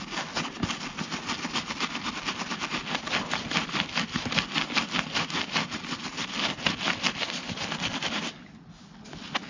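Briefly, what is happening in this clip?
Aerosol can of black spray paint spraying through a stencil onto a wool bale.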